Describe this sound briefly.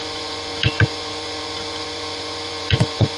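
Computer mouse button clicks.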